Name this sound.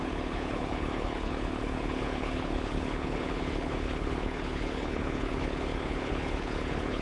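air compressor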